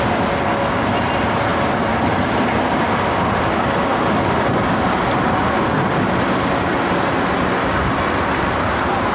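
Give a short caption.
South West Trains Siemens Desiro electric multiple unit running past.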